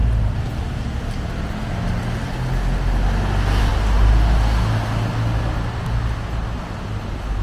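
City street traffic: a steady low engine rumble, with a vehicle passing that swells loudest about three and a half to four and a half seconds in.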